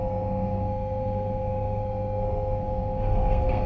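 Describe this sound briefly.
Steady low hum of a ship-to-shore container gantry crane's drives heard in the operator cab, with scattered clicks and rattles.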